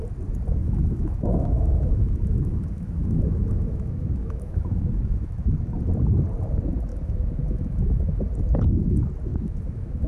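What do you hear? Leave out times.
Muffled low rumble and sloshing of water moving around an underwater camera held just below the surface, with a few brief bubbly splashes now and then.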